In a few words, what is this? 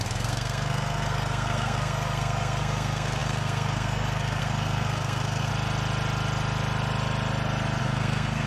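lawn mower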